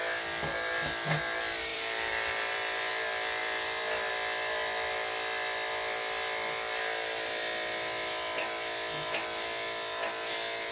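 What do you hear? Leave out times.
Corded electric dog grooming clippers running steadily, an even motor buzz, as they trim the hair on a small dog's head and face.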